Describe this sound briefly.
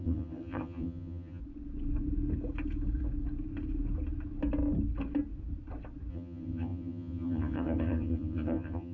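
A boat motor running steadily at low speed.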